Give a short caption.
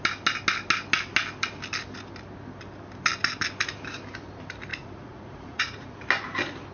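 A metal can badge (pin-back button) being handled.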